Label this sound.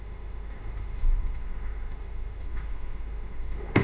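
computer mouse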